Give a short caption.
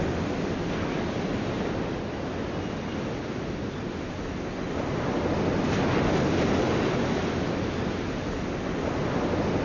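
Small waves washing onto a sandy beach.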